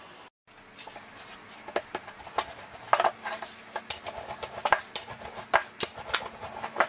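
Hands patting and pressing a floured dough ball flat on a wooden board: a run of irregular taps and knocks that starts about half a second in.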